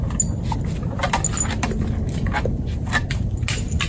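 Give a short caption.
A Doberman puppy moving about on concrete: scattered light clicks and jingles, over a steady low outdoor rumble.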